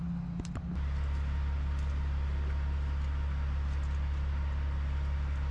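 Steady low mechanical hum, changing slightly about half a second in, with a few faint clicks.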